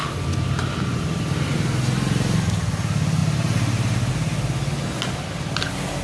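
A passing motor vehicle's engine, getting louder up to about the middle and then fading away, with a few light clicks near the end.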